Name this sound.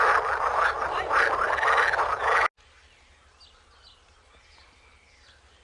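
frog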